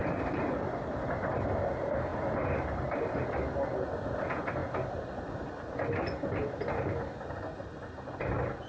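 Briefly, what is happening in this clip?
Narrow-gauge steam train behind a Hunslet 0-4-0 locomotive running slowly on the rails.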